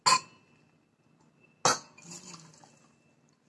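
Stainless steel measuring cup clinking twice against metal, with a faint metallic ring after each clink. After the second clink comes a short splash of hot water poured into a stainless steel bowl.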